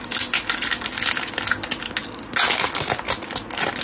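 Foil wrapper of a 1994-95 Topps Finest basketball card pack crinkling and tearing as it is pulled open by hand, with a louder burst about two and a half seconds in.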